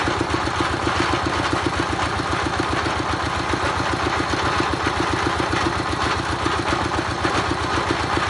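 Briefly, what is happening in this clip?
Engine of a truck-mounted water-well drilling rig running steadily at an even speed, with a fast, regular pulsing beat.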